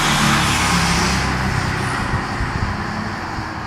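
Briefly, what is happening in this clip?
A car passing on a road.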